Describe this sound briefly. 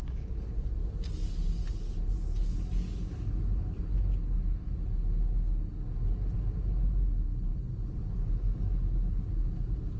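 Car on the move: steady low road and engine rumble.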